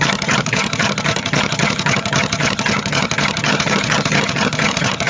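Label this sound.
soundtrack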